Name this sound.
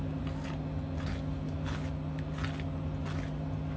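stirring jam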